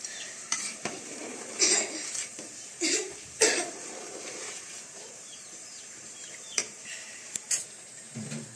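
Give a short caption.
A metal ladle knocking and clinking in an aluminium pot of rice.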